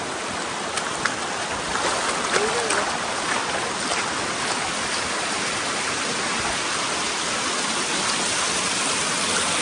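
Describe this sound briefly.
River water rushing steadily.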